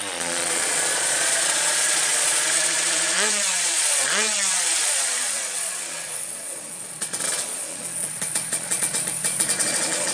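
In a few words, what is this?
motorcycle engine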